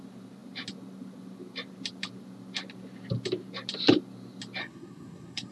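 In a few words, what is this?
computer mouse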